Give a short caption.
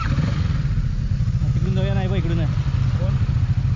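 Motorcycle engine running with a steady low rumble while stopped.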